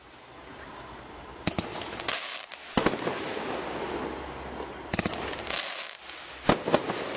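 Illuminati Fireworks Dysfunctional 15-shot 500-gram cake firing: about five sharp bangs of shots bursting overhead, with a steady hiss from the burning stars between them.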